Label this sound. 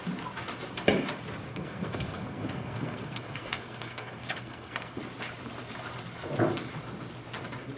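room ambience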